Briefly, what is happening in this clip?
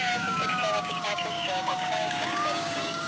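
Police car siren sounding a slow wail.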